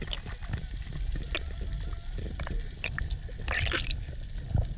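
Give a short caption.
Underwater sound heard through an action camera's waterproof housing: a muffled low rumble of moving water with gurgles and scattered sharp clicks and knocks.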